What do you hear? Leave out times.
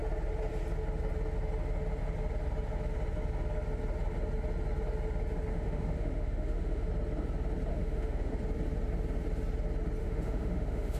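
A Noto Railway diesel railcar's engine running steadily, heard from inside the passenger car: a loud, unchanging low drone with a constant hum over it.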